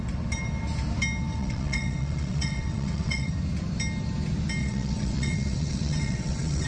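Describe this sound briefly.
Diesel locomotive air horn at a grade crossing: a short blast.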